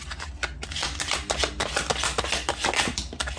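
A deck of oracle cards being shuffled by hand: a quick, uneven run of crisp card flicks and riffles, densest and loudest in the middle.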